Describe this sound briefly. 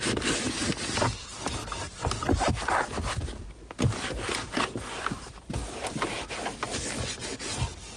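A cleaning cloth rubbing and scrubbing over the plastic center console and gear shifter of a car.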